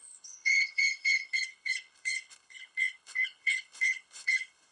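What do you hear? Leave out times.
Grey-headed woodpecker (Picus canus) calling.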